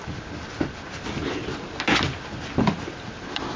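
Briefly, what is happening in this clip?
Thirteen-day-old Newfoundland puppies shuffling on fleece bedding: scattered soft rustles and small clicks.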